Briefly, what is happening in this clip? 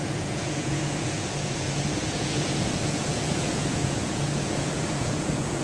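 Steady rush of ocean surf breaking on a sandy beach, with a constant low mechanical hum running underneath.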